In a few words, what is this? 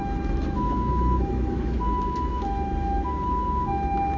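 ambulance siren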